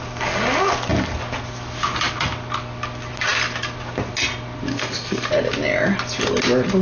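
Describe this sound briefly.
Art supplies being packed into a zippered sketch-kit case with mesh netting pockets: scattered clicks, taps and rustles as pencils and small containers are handled and pushed into place, with a few sharper clacks.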